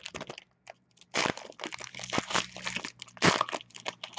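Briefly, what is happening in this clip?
A cardboard trading-card box being handled and opened, with scattered crackles and clicks.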